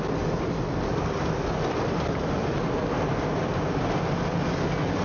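Rally car engine running steadily at speed, with tyre and gravel noise from the dirt road, heard from inside the cabin.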